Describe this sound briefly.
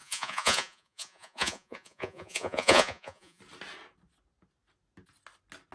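Stiff plastic blister packaging crinkling and crackling as it is pulled open by hand, a dense run of sharp crackles and snaps.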